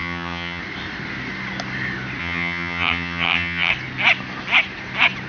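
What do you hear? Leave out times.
Reed-marsh ambience with a steady background of distant birdsong and a low hum.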